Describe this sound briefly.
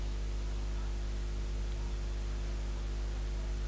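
Steady electrical hum with a constant hiss underneath, unchanging throughout, with no other sound.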